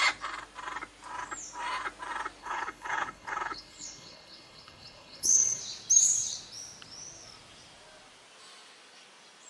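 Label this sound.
birds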